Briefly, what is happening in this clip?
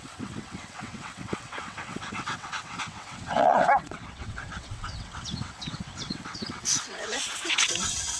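Two dogs, a young Airedale terrier and a larger brown dog, playing: scuffling and panting.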